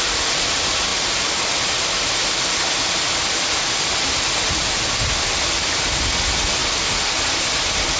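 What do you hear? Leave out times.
Virje waterfall pouring into its plunge pool: a steady rush of falling water.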